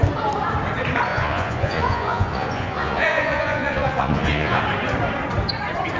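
Echoing sports-hall activity: repeated dull thuds on the wooden gym floor mixed with indistinct chatter from young players, strongest around the middle.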